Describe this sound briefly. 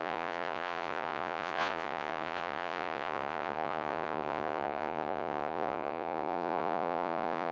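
Can-Am Ryker three-wheeler's engine running under way, with wind and road noise rushing over the microphone.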